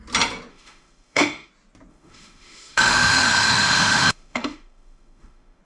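Electric coffee grinder's motor running for about a second and a half with a steady whine, grinding coffee straight into an espresso portafilter, then cutting off suddenly. Before it come two sharp clacks of the portafilter being handled, and a single knock follows.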